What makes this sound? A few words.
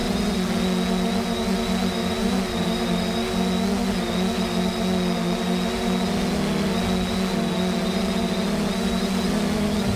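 drone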